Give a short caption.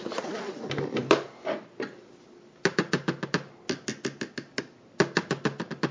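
A hard carrying case being handled and knocked as it is set down.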